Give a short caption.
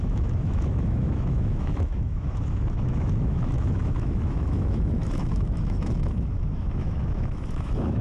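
Heavy wind buffeting on an action camera's microphone during a fast downhill mountain-bike run, a loud steady rumble. Under it, scattered knocks and rattles come from the bike's tyres on dirt and loose gravel.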